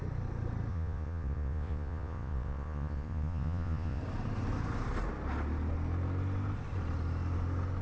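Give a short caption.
Onboard sound of a Yamaha FZ25 single-cylinder motorcycle riding along a road: a steady engine hum that shifts pitch a few times, with wind noise on the microphone.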